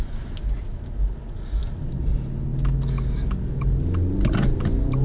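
Low, steady engine and traffic rumble heard from inside a stopped car's cabin. Over the last few seconds an engine note slowly rises in pitch, and a couple of sharp clicks come near the end.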